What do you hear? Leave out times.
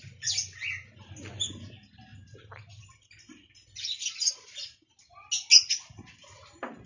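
A person slurping and sipping from a bowl, several wet sips and lip smacks in short bursts.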